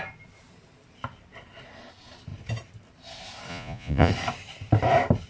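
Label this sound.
knife scraping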